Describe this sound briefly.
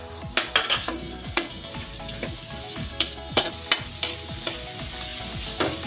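Onion and garlic sizzling in hot oil in a wok while a spatula stirs them, with frequent irregular clacks and scrapes of the spatula against the pan.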